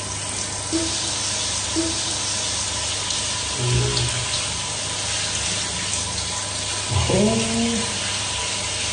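Handheld shower head spraying a steady stream of water over a baby monkey and onto a tiled floor, with a brief vocal sound about six and a half seconds in.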